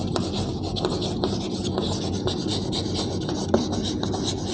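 Chalk writing on a chalkboard: faint scratchy strokes with scattered small sharp taps as the chalk meets the board.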